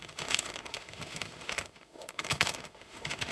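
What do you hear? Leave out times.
Plastic markers and highlighters handled close to the microphone.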